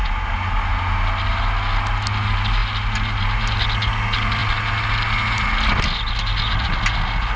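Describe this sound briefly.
Wind rushing over the microphone of a camera on a moving follow car, with the car's steady road noise.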